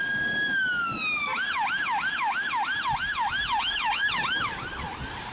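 Police car siren on a BMW patrol car running with blue lights. It gives a slow wail that rises and then falls, switches about one and a half seconds in to a fast yelp of about three to four sweeps a second, and grows fainter near the end as the car drives off.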